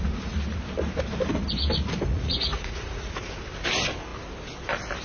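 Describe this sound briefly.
Scattered light knocks and taps of bamboo poles being handled and set against a wooden frame.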